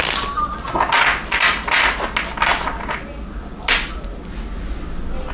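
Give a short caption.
A deck of tarot cards being shuffled by hand.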